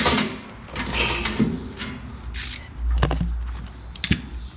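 Workshop handling sounds: a ratchet and socket picked up and fitted together, with a few sharp metal clicks and a low rumble about three seconds in.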